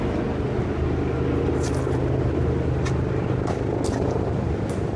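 Steady low mechanical hum of a motor running, with a few short, sharp high clicks, several of them about three to four seconds in.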